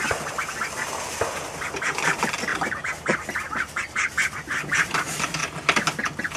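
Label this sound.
duck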